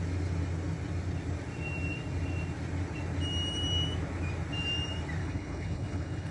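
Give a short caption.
Steady low mechanical hum, like an idling vehicle or running machinery, with short high chirps at irregular intervals over it.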